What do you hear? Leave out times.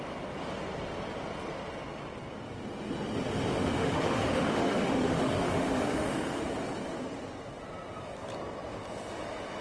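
Diesel multiple-unit passenger trains passing close by, engines running and wheels rumbling and clattering over the rails.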